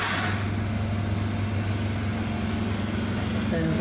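Steady low electrical hum in a small tiled washroom, with a brief hiss in about the first half second.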